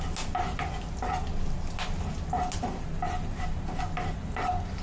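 A plastic spatula stirring red masala and curry leaves frying in oil in a nonstick pan, with a light sizzle. The spatula knocks against the pan about ten times at an irregular pace, each knock giving a short ring.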